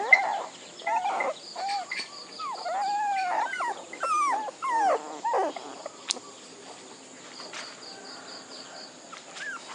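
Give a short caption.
Young puppies whimpering and crying, short high-pitched whining calls that rise and fall, in bouts with short lulls between.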